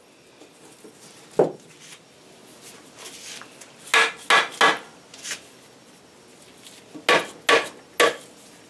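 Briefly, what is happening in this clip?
Steel tools and small machine parts clinking and knocking against the cast-iron body of a milling machine being taken apart: scattered sharp clacks, some in quick runs, with quieter pauses between.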